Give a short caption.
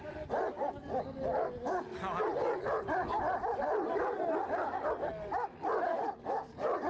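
Several large shepherd dogs barking over and over, densely, with only brief gaps.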